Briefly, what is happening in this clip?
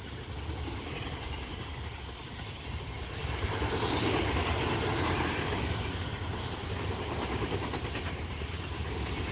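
Freight cars of a Union Pacific manifest train rolling past: a steady low rumble of wheels on rail.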